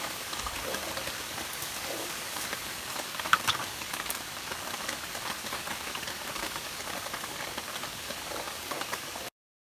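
Steady rain pattering, with one sharper click about three seconds in; the sound cuts off abruptly near the end.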